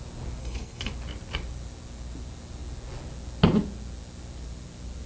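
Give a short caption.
Light metallic clicks and clinks of head bolts being drawn by hand out of the head of a Corken Z3200 sliding-vane pump and laid aside, in a quick irregular run.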